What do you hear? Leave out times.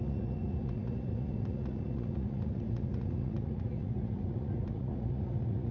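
Bus engine and road noise heard from inside the moving bus: a steady drone with a constant hum, with scattered small rattles and clicks.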